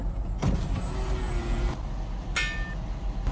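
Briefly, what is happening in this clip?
Steady low rumble of a motor vehicle running.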